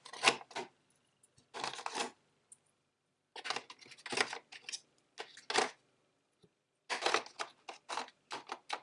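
Plastic miniature figures being set into the slots of a black plastic box insert: short clicks and scrapes of plastic on plastic, in four bunches with pauses between.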